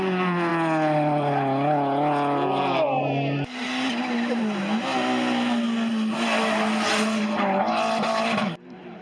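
Rally car engines running hard on a timed stage, pitch falling early on. About a third of the way in the sound cuts abruptly to another engine, and near the end it drops off suddenly.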